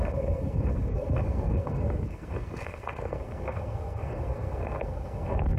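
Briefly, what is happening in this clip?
Footsteps through grass and gravel, irregular and light.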